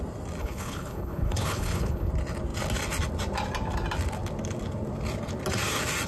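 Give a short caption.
Water bubbling in a stainless steel saucepan as clams are dropped in one after another, their shells knocking against the pot and splashing.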